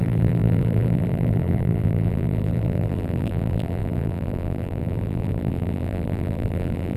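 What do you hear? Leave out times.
A large box lorry's diesel engine running as it pulls away and drives off, over a steady traffic rumble.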